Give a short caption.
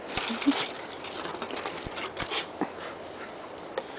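A dachshund and a boxer scuffling and pattering about on a brick patio, claws clicking, while being handed chew treats.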